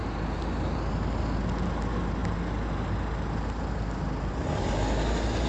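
Road traffic noise at a junction: a steady rumble of vehicles that grows louder about four and a half seconds in.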